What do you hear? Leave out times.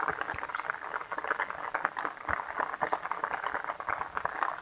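Light rain pattering faintly and steadily, a dense crackle of small drops.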